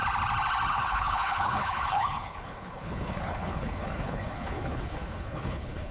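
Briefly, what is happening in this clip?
Emergency vehicle siren going through its modes. First come two long wails that rise and slowly fall.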